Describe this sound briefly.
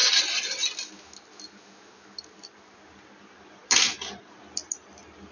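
A clear plastic bag of small circuit-board modules crinkling and rustling as it is handled.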